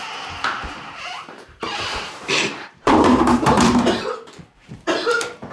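Knocks and thuds of someone moving about a room, then a man gagging and coughing loudly about two and a half seconds in, with a shorter cough near the end.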